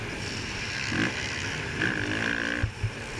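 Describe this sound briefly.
Motocross bike's engine heard from on board, revving hard and rising and falling in pitch through gear changes and throttle on and off, with short knocks from the bike over the rough track.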